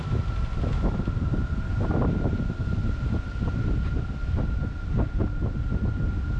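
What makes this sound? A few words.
wind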